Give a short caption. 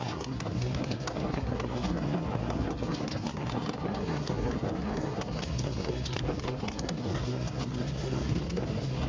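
Off-road vehicle engine running steadily as it drives a rough dirt trail, with wind buffeting the microphone and many short rattles and knocks from the bumpy ride.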